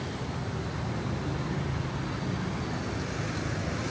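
Steady noise of dense city street traffic, a continuous din of many engines passing.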